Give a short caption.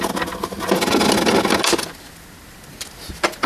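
Hand work on the door mechanism of a Triumph TR4 steel door: scattered clicks, taps and scrapes of a screwdriver, screws and a small circlip against the metal.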